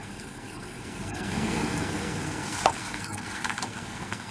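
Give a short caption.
Ford E-Series passenger van rolling slowly over a gravel dirt track, its engine running low while the tyres crunch over stones.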